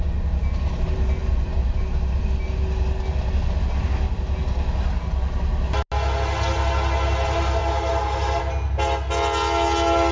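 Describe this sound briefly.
CSX diesel freight train rumbling past, heard from inside a truck.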